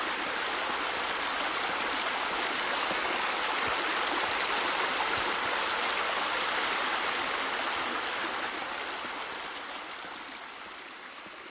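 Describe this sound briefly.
Steady rush of running, splashing water from a pool's fountain jets and bubblers.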